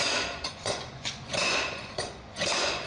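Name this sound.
slide hammer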